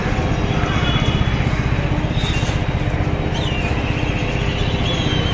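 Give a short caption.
Steady outdoor city background heard from a rooftop: a low rumble of wind and distant traffic.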